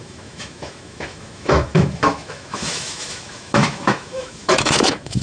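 Handling noise: a run of sharp knocks and clatter with a brief rustle, starting about one and a half seconds in, as the recording phone is picked up and moved.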